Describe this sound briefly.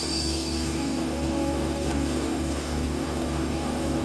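PC120 hydraulic excavator's diesel engine running steadily, heard from inside the cab, with a steady hum from the hydraulics.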